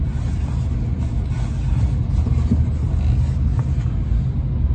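Microfiber cloth rubbing and wiping over a plastic instrument-cluster screen protector, over a steady low rumble.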